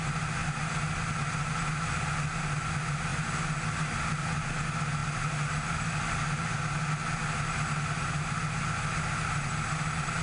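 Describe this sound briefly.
Subaru engine and propeller of a Quickie Q2 homebuilt aircraft running steadily in flight, heard from a camera mounted outside on the airframe, with airflow noise over the microphone. The engine note holds even throughout, with no change in power.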